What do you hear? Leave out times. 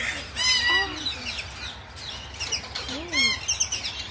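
Many birds in a walk-through aviary chirping and squawking.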